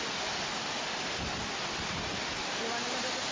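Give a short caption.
A waterfall's steady rush, gradually growing louder, with faint voices of passers-by underneath.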